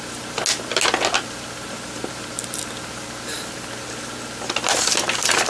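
Paper crinkling and rustling as a handwritten letter is handled, in two short crackly bouts, one about a second in and one near the end.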